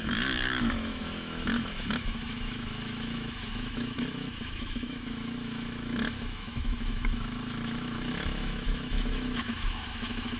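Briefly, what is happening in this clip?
Honda TRX400EX ATV's single-cylinder four-stroke engine running steadily.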